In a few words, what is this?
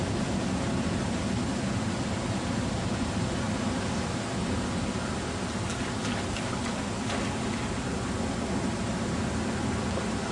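engine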